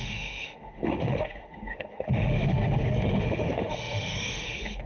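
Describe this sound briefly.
Scuba diver breathing through a regulator underwater.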